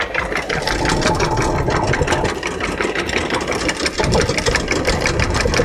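Electric anchor windlass hauling in anchor chain: a steady motor hum with a rapid, even clatter of chain links running over the gypsy as the anchor is raised.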